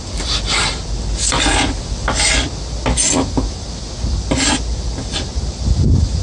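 Kitchen knife slicing through a bundle of chives against a bamboo cutting board: about five short rasping cuts, spaced roughly a second apart. A low rumble follows near the end.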